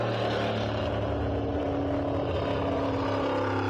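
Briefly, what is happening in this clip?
Open-wheel modified race car running laps of a short oval track.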